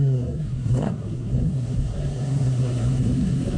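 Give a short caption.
Shelby Cobra replica's engine rumbling loudly as the roadster pulls away at walking pace between parked cars.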